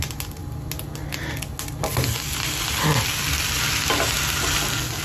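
A few clicks and scrapes of a spatula against a frying pan, then, about two seconds in, a steady loud sizzle as the buttered side of a grilled cheese sandwich frying in the pan.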